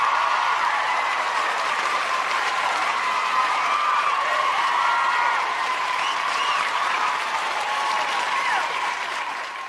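Crowd applause mixed with cheers and whistles, loud and steady, easing a little near the end.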